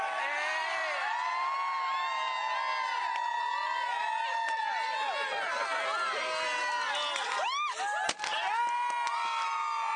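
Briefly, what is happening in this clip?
A group of people shouting and cheering together.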